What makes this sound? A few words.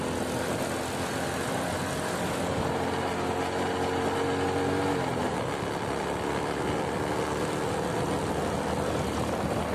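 motorcycle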